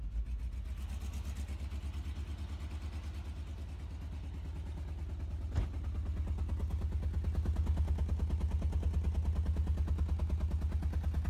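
Car engine idling steadily through a newly fitted exhaust, with an even, rhythmic exhaust pulse. A single sharp knock comes about five and a half seconds in, and after it the exhaust is louder, close to the tailpipe.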